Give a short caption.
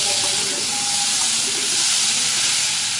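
Soya chunks, diced potatoes and peas sizzling in oil and masala in a metal kadhai, with a flat metal spatula stirring and scraping the pan.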